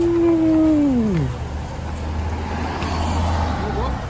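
A man's long, drawn-out 'ooooh' of admiration, held at one pitch and then sliding down about one and a half seconds in. A steady low hum runs underneath.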